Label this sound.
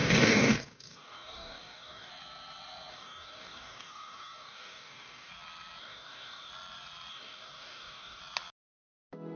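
roller blind motor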